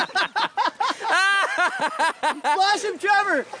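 A person laughing hard: quick repeated ha-ha's in the first second, then high-pitched whoops of laughter.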